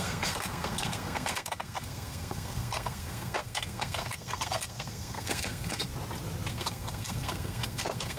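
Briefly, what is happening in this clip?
Irregular clicks, taps and clinks of hands and a tool working loose the plastic tail fairing and its fasteners on a sportbike's rear end.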